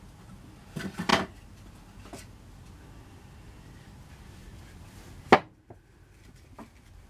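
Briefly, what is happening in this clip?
Wooden pallet boards knocking and clattering as they are handled and set down, in scattered sharp knocks and short bunches of knocks.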